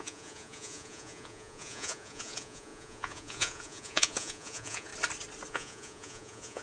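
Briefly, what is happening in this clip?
Origami paper crinkling and rustling as fingers fold and crease it: irregular short crackles and scratches, with a couple of quieter stretches. A faint steady hum runs underneath.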